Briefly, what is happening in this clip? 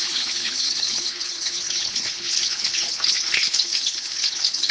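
Breaded stuffed green chillies deep-frying in hot oil in a cast-iron pan: a steady sizzle full of small crackling pops.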